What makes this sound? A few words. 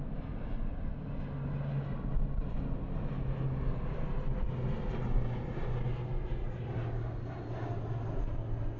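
jet engine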